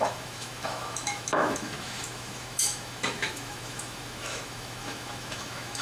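Scattered clinks and knocks of a drinking glass being set down and chopsticks touching a steel pot, with the loudest knock about a second in and quieter eating sounds between.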